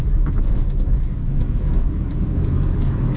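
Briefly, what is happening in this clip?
2009 Hyundai i20 with its 1248 cc engine being driven at an easy, steady pace: a steady low engine and road rumble with tyre noise, and scattered short clicks and knocks throughout.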